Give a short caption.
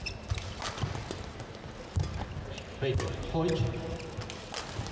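Badminton rally.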